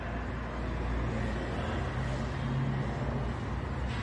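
Steady low rumble of background noise, like road traffic or a running machine.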